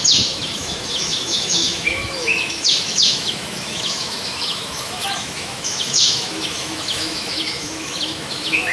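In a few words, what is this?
bird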